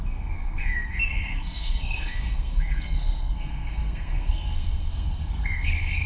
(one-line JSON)
{"date": "2021-07-05 04:00:00", "description": "04:00 Berlin, Königsheide, Teich - pond ambience", "latitude": "52.45", "longitude": "13.49", "altitude": "38", "timezone": "Europe/Berlin"}